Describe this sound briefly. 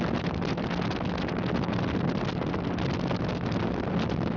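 Rigid inflatable boat running fast at sea: the motor's steady hum under heavy wind buffeting on the microphone, with the hull pounding and spray hissing against the waves.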